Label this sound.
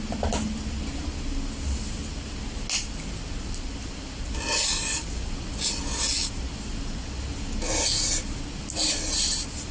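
marker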